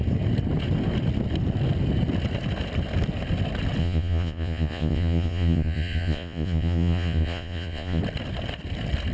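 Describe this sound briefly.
Wind rushing over the action camera's microphone as a downhill mountain bike runs fast down a dirt trail, mixed with knobby-tyre rumble and knocks over the rough ground. The noise rises and falls with speed, dipping briefly a few times.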